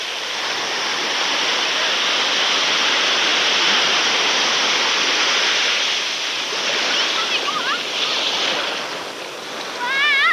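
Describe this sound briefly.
Steady, gently swelling wash of low surf in the shallows.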